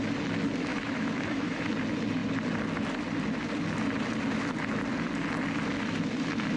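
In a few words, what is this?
bicycle tyres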